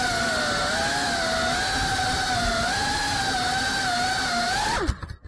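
FPV quadcopter motors and propellers whining loudly, heard through the onboard action camera's microphone, the pitch wavering with the throttle. About five seconds in, the whine drops sharply in pitch and stops as the quad lands and the motors spin down.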